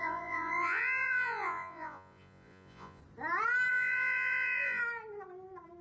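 Grey cat yowling in protest at a hand reaching toward it. It gives two long drawn-out yowls: the first rises in pitch about half a second in, and the second starts about three seconds in and sinks lower as it trails off.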